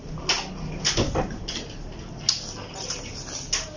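Noodles being eaten with chopsticks: several short slurps and a sip, with light clinks of chopsticks against glass bowls.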